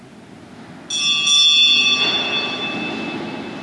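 A small bell struck about a second in, then again just after, its high ringing tones fading slowly.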